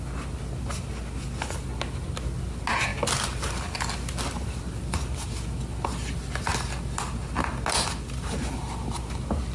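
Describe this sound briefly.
Scattered light clicks and scrapes of a small Torx screwdriver working screws out of a GPS unit's plastic back case, with the housing being handled on the bench.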